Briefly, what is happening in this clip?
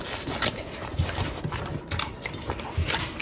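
Great Danes' nails clicking and tapping irregularly on a hardwood floor as the dogs move about.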